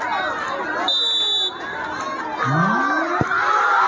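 Crowd of spectators chattering. About a second in, a referee's whistle gives one short, steady blast to signal the penalty kick. Near the end comes a single thud as the ball is kicked.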